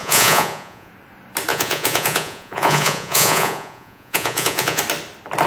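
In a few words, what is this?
adding machine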